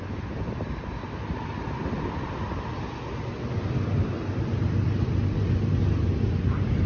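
Autorack freight cars rolling past on the track: a steady low rumble of steel wheels on rail that grows louder about halfway through.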